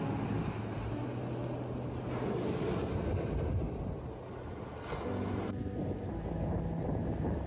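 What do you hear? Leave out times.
Small ocean waves breaking and washing up on a sandy beach.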